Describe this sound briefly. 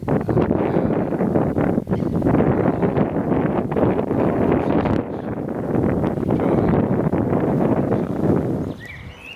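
Wind buffeting the microphone in gusts.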